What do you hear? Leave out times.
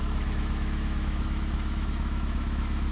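An engine runs steadily while logs are worked on a homemade hydraulic log splitter.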